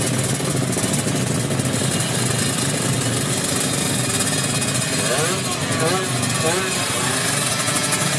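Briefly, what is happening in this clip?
Motorcycle engines idling steadily amid crowd chatter.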